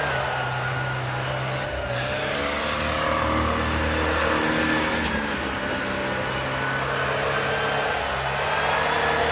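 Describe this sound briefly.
A UAZ-469 off-roader's engine revving up and down again and again as it drives through slushy mud and snow, its pitch rising and falling several times.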